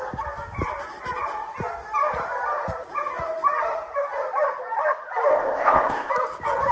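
A pack of bear hounds baying on a running bear, many voices overlapping in a dense, continuous chorus.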